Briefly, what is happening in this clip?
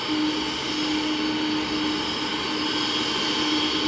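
The four jet engines of a Boeing 747-400 freighter whine steadily as it taxis and turns onto the runway.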